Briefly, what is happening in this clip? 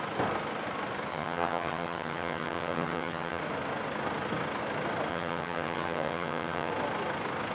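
Slow-moving cars: a steady engine and road hum, with a few short clicks and knocks scattered through.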